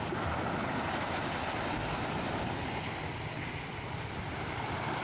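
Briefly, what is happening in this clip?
Sea water washing against the shore with wind on the microphone, a steady noise that swells and eases, over a faint low steady hum.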